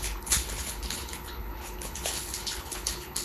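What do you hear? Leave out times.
Crinkling and rustling of foil baseball-card pack wrappers being opened and cards being handled: a steady run of small crackles and clicks, over a faint steady hum.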